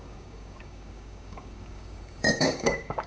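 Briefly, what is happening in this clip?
Glass clinking.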